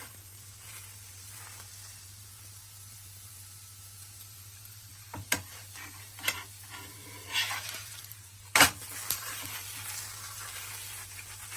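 Stuffed aloo paratha sizzling quietly on a hot tawa, over a steady low hum. A perforated metal spatula clinks and scrapes against the griddle a few times in the middle, loudest about eight and a half seconds in.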